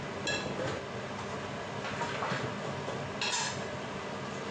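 Fried tofu cubes tipped from a plate into a stainless steel pot, with two ringing clinks against the pot, about half a second in and again about three and a half seconds in.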